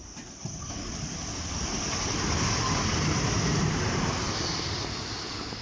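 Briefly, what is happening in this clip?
NIR Class 3000 diesel multiple unit passing at speed.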